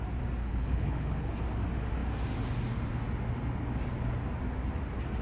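Steady low rumble of background noise, with a short hiss about two seconds in.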